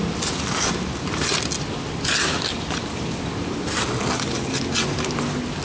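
Hand trowel digging into loose garden soil: a run of short, gritty crunching scrapes, the loudest a little over one and a half seconds in.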